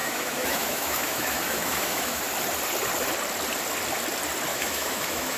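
Muddy floodwater rushing across a road in a steady, even rush.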